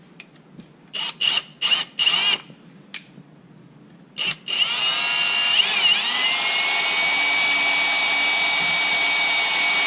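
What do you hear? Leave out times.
Electric drill enlarging the holes in a winch wiring harness's end terminals so they fit over the battery bolts.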